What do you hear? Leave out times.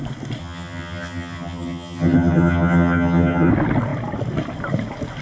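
Water sloshing and gurgling around an underwater camera.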